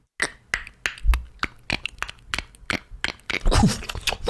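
A quick, irregular string of sharp clicks, about four or five a second, close to the microphone. Three deeper thumps are mixed in, the loudest just before the end.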